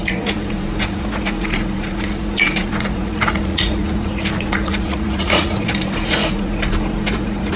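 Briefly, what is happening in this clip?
A metal fork clinks and scrapes in an aluminium-foil packet and against dishes while picking at baked fish.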